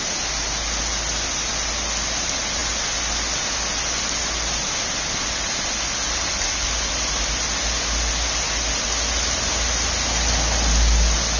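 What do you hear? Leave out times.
Steady rain falling on paving, grass and a pond: an even, constant hiss.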